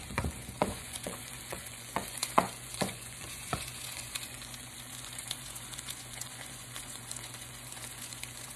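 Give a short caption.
Eggs scrambling in a hot nonstick pan: a steady sizzle with repeated scrapes and taps of a metal spatula against the pan.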